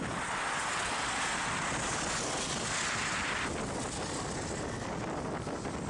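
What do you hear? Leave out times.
Wind buffeting the microphone over a steady outdoor rumble of vehicles and engines.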